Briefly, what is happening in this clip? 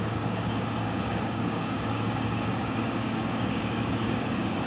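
New Holland 8070 combine harvester running steadily while it cuts a standing paddy crop. Its engine and machinery drone grows gradually louder as it comes closer.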